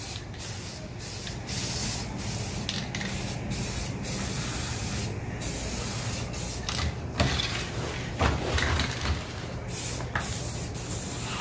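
Aerosol spray can of primer hissing in a series of short bursts with brief pauses between them, coating the bare-metal bead edge of a steel wheel rim section by section.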